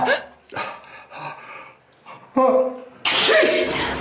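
A woman's short, wordless vocal outbursts: a sharp gasp-like burst at the start and a cry falling in pitch about two and a half seconds in. Then a sudden loud rushing noise sets in near the end and carries on.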